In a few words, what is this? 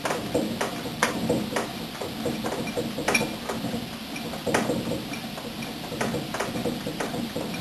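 Stirling engine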